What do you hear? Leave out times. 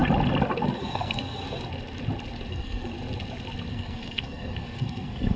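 Scuba diver breathing through a regulator underwater.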